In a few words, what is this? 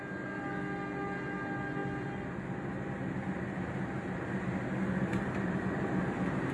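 diesel locomotive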